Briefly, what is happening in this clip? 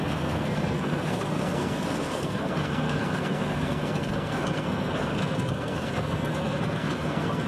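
Massey Ferguson 520 Super II combine harvester's diesel engine running at a steady speed, its pitch shifting abruptly a few times.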